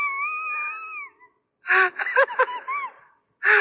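High-pitched, wavering laughter from the clip's laughing sound track. It breaks off about a second in, and shorter bursts of laughter follow in the middle and near the end.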